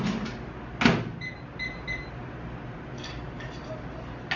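Over-the-range microwave being set to pop a bag of microwave popcorn: the door shuts with a knock about a second in, then three short keypad beeps. A light click near the end.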